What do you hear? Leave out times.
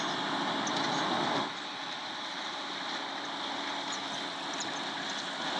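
Fendt 720 tractor's engine running under load as it pulls a five-furrow Kverneland reversible plough through the soil: a steady, continuous drone.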